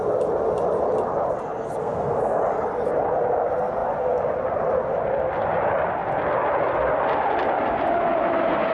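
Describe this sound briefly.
Two F-15J fighter jets with their Pratt & Whitney F100 turbofans making a high-speed formation pass and pitch-out break.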